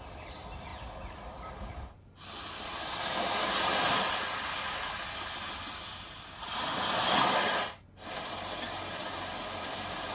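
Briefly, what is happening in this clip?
Recorded nature soundscapes from a 2022 Genesis G70's built-in Sounds of Nature feature, heard through the car's speakers inside the cabin.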